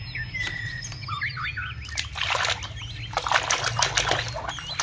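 A hand splashing and sloshing through a basin of thick, muddy water, starting about two seconds in, with quick irregular splashes. High bird-like chirps come before it.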